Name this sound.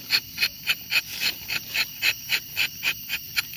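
tapping knife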